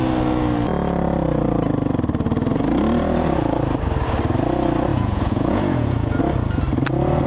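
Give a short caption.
Honda CRF 450 R's single-cylinder four-stroke engine revving up and down again and again as the bike is ridden off-road.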